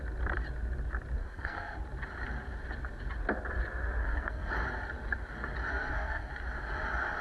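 Wind rushing over the microphone of a camera on a moving bicycle, a steady hiss with a deep rumble. A few sharp clicks and knocks come from the bike rolling over the road, the loudest about three and a half seconds in.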